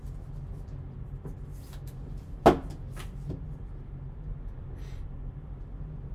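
A hard plastic card holder is set down on a tabletop with one sharp click a little under two and a half seconds in, followed by a lighter tap about half a second later. Faint handling ticks and a brief rustle of cards and wrapper sit over a steady low hum.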